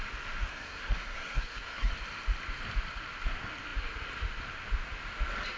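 Steady rush of a shallow stream flowing through a limestone cave passage, with dull low thuds of footsteps in the water about twice a second.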